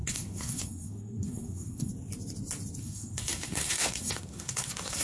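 Clear plastic protective film being peeled and slid off a new smartphone, crinkling in irregular bursts, densest in the last two seconds.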